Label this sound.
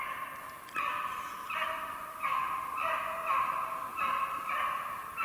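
dog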